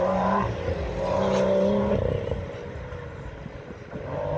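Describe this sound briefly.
A string of sports cars accelerating hard, one after another, including a Nissan GT-R and a winged BMW M2, with their engine notes rising through the revs and falling away as they pass. The sound changes abruptly between passes.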